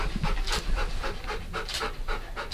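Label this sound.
dog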